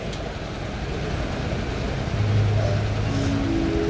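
Low rumbling background noise at an open-air gathering, with a steady low hum coming in past the halfway point and a few higher held tones near the end.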